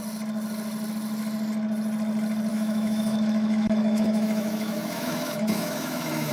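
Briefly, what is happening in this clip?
Wood lathe running with a steady motor hum while a hand-held turning gouge cuts the spinning wood blank, a continuous scraping, shaving sound of wood being peeled away.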